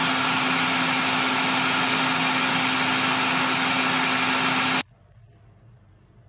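Ninja countertop blender motor running at full speed, a loud steady whir with a strong hum, blending raw chicken into a paste; it stops abruptly about four and a half seconds in.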